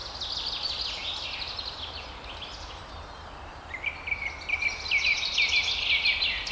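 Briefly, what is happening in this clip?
Birds singing.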